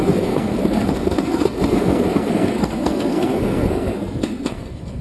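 Railway passenger coaches rolling past close by: a steady wheel rumble with clickety-clack over the rail joints, dying away in the last second or so.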